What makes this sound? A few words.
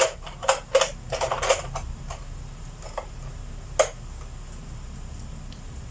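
clicking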